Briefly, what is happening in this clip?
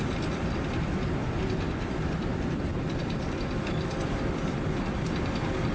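Steady low rumble of the car ferry's engines and onboard machinery, heard from the open deck.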